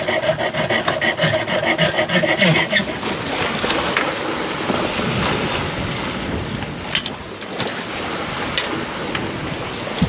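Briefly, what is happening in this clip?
Steady rush of wind and water around an Alberg 30 sailboat under way at sea, broken by scattered sharp knocks and clicks of hardware being handled at the stern wind-vane gear.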